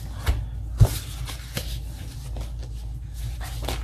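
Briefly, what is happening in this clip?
Magazine paper being handled, torn and crinkled by hand.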